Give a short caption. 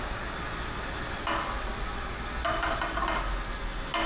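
Light glass clinks and ticks as a glass conical flask is swirled under a burette while titrating: a few single clinks.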